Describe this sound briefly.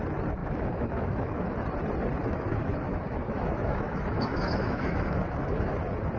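Steady road noise of a vehicle driving along a sandy dirt track: the low rumble of tyres and engine, even throughout.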